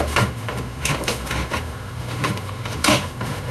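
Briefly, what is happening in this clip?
Screwdriver backing out small screws from the CD deck's mounting inside a Panasonic bookshelf stereo: a run of small, irregular metal clicks and ticks.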